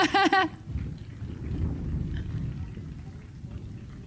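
A brief voice at the start, then a low, irregular rumbling noise with no tune or words in it.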